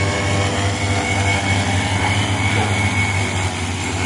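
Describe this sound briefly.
Arris M900 quadcopter's electric motors and propellers buzzing steadily as it hovers and comes down to land.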